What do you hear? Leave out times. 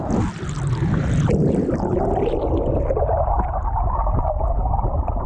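Wind and water rush past the side of a moving boat.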